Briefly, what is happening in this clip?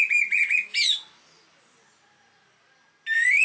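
Orange-headed thrush (anis merah) singing three loud phrases with short pauses between. Each phrase opens with a rising note, runs into a quick string of repeated notes and ends in sharp sweeping notes.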